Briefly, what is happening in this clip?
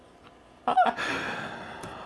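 A man laughing hard and breathlessly, in wheezy, gasping bursts.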